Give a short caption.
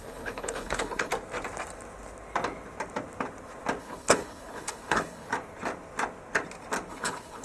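Screws being worked with a hand screwdriver on a metal panel mount.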